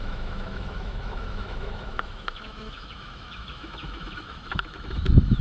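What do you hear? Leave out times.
Steady insect buzzing outdoors.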